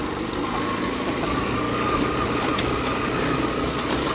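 Motorcycle engine running steadily as it is ridden over a rough, potholed dirt track, with a few sharp knocks and rattles from the bumps.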